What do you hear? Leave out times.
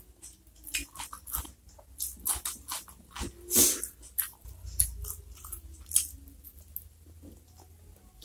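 Close-up eating sounds: crisp crunching bites and chewing of raw vegetables dipped in sambal, in many short, sharp snaps.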